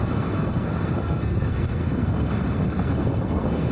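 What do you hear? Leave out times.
Steady engine, road and wind noise from riding through heavy city traffic.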